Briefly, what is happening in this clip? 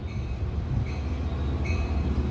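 Long Island Rail Road diesel locomotive hauling bi-level coaches passes through the station at speed. Its engine rumble builds.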